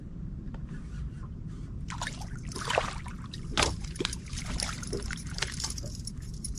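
Water sloshing and splashing as a hooked striped bass thrashes at the surface beside the boat, with irregular splashes from about one and a half seconds in, the loudest near the middle, over a steady low rumble.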